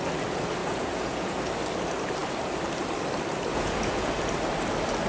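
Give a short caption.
Mountain stream flowing steadily over rocks, an even, unbroken rush of water.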